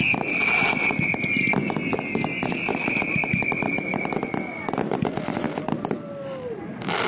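Aerial fireworks going off in quick succession: many sharp bangs and crackles over a long whistle that falls slightly in pitch and stops about five seconds in. A rapid string of bangs follows, then short falling whistles and a loud hissing burst near the end.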